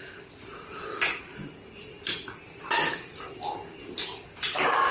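Mouth noises of someone eating light soup with fish and starch: a handful of short, wet slurps and smacks, the loudest about three seconds in and a longer slurp near the end.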